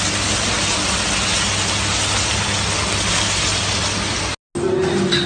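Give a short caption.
Slices of meat sizzling steadily in melted butter on a hot plate.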